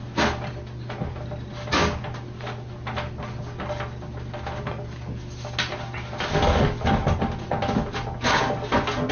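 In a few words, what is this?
mirror cell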